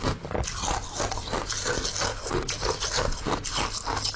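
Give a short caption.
Hard clear ice being bitten and chewed close to a clip-on microphone: a dense, rapid run of sharp cracks and crunches.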